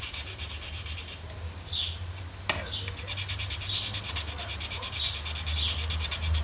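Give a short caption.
Sanding stick rubbing over a 1:24 plastic model car body shell in long runs of fine strokes with short pauses, sanding out seam lines. A low steady hum runs underneath.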